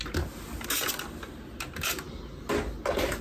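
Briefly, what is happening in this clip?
Scattered sharp clicks and light knocks from a clothes iron and sewing tools being handled on an ironing board.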